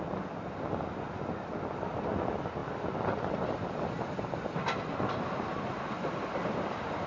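Passenger coach of a steam-hauled special train rolling along the track, heard through an open coach window: a steady rumble of wheels on rails, with a sharp click about four and a half seconds in.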